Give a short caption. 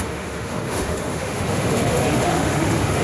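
Mack LR rear-loader garbage truck running.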